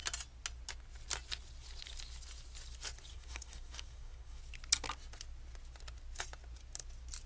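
Scattered light clicks and scrapes of hands and a small screwdriver working a laptop's thin metal 2.5-inch drive tray loose, with one sharper click about four and a half seconds in, over a steady low hum.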